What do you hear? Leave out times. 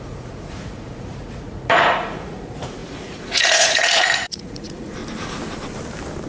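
Clatters and clinks of metal espresso gear and a cup being handled and set down.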